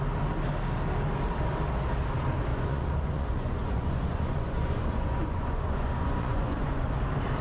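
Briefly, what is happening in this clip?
Loud, steady drone of a ship's machinery and ventilation fans on deck: an even low hum with a thin steady whine above it.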